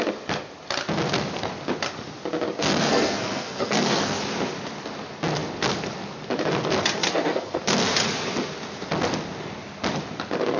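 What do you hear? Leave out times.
A rapid, unbroken barrage of gunpowder bangs and crackle from festival fireworks and pyrotechnics fired off boats on the bay, echoing over the water.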